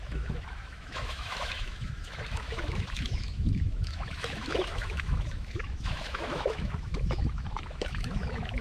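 River water sloshing and splashing around people wading waist-deep, with irregular small splashes over a constant low rumble of wind on the microphone.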